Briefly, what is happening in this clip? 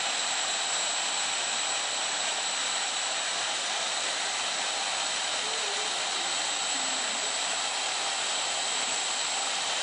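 CNC router spindle motor running at high speed with a thin steady whine while its bit mills a foam block.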